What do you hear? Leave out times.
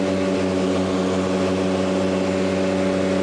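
Turboprop engines and propellers of a de Havilland DHC-6 Twin Otter, heard inside the cabin, running with a steady blend of several tones on final approach.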